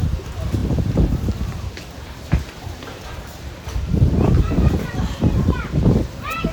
Soundscapes > Nature
AMBPark ambience park day DOI FCS2
an afternoon in the park